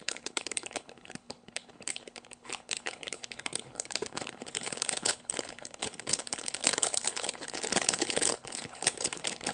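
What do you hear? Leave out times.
Clear plastic packaging bag crinkling as a squishy toy is handled inside it and pulled out.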